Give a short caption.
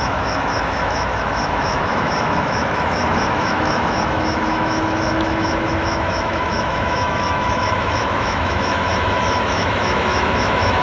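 MÁV class 460 (V46 'Szöcske') electric shunting locomotive creeping closer with its coaches: a steady electric hum with a faint whine, slowly growing louder as it approaches.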